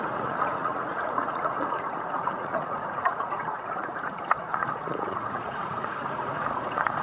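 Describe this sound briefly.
Underwater ambience on a reef with scuba divers around.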